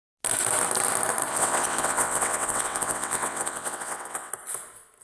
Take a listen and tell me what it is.
ping pong 2
Many ping pong balls quicking on a table with reverber recorded witn a TASCAM DR-40
balls, pong